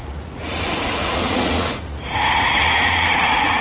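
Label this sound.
breathing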